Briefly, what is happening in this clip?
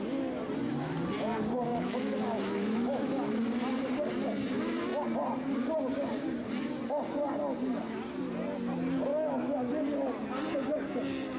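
Several 1600cc autocross race cars running hard on a dirt track, their engines' pitch rising and falling as they accelerate and back off.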